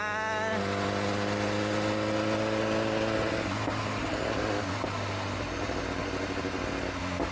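BMW S1000RR's inline-four engine: revs drop abruptly as it shifts up a gear on the quick shifter, then it pulls with its pitch rising slowly for about three seconds before the throttle eases off. Three short sharp clicks come later.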